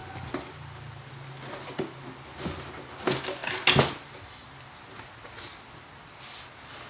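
Cardboard model-kit box and plastic-bagged parts being handled: a run of knocks and crinkling rustles, loudest about four seconds in as the parts are lifted out, then quieter rustling.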